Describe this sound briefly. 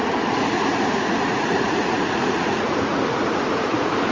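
Water rushing steadily over a weir.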